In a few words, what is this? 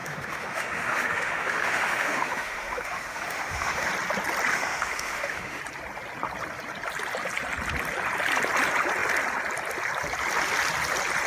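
water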